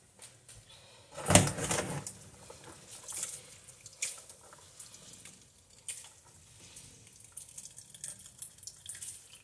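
Water splashing and dripping as handfuls of wet, shredded bitter leaf are squeezed out over a fine mesh strainer in a plastic bowl. There is one louder burst about one and a half seconds in, then softer, scattered drips and splashes.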